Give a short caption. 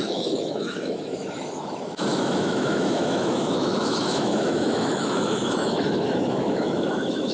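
Propane roofing torch burning with a steady rushing noise as its flame melts torch-down roofing membrane onto a concrete wall cap.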